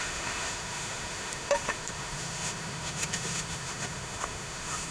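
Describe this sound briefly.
Steady high insect chirring in the background, with a few light knocks and clacks as a wooden board and a metal camping pot are handled.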